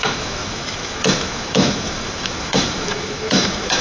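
Stylus tapping and clicking on a tablet or pen-tablet surface while handwriting: about six faint, sharp clicks at uneven intervals.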